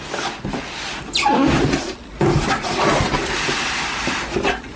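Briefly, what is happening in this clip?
A cardboard shipping box opened by hand: a few sharp taps and knocks as the flaps are pulled open.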